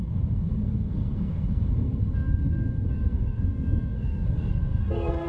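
Norfolk Southern freight locomotive's horn as the train approaches, over a steady low rumble. A faint high steady tone starts about two seconds in, and a loud multi-note horn chord sounds near the end.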